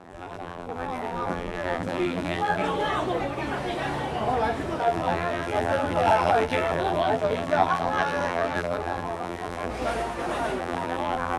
Zhongzheng N. Rd., Sanchong Dist., New Taipei City - Next market
Fruits and vegetables wholesale market
Sony Hi-MD MZ-RH1 +Sony ECM-MS907